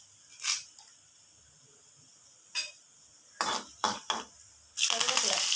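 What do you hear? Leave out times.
Mustard seeds and urad dal crackling in hot oil during tempering, with scattered sharp pops.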